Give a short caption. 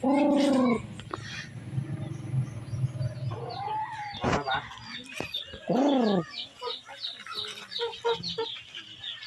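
Chickens calling.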